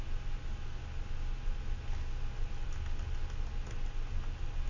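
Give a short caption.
Computer keyboard keys tapped now and then, faint clicks over a steady low hum, as a video is stepped through frame by frame.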